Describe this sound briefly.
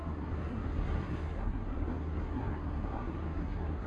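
Tour boat's engine running steadily, a continuous low drone, with wind and water noise over it.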